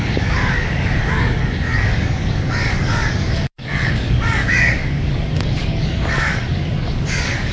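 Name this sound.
birds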